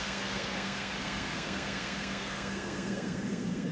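Air rushing through a Wells turbine, a steady hiss over a continuous low hum.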